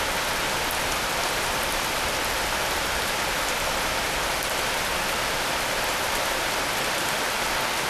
while windows are open, Maribor, Slovenia - sunday rain, may, night
11 May 2014